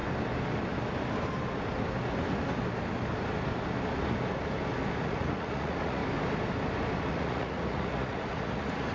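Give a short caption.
Steady, even engine drone from an idling semi truck and the forklifts working beside it during unloading.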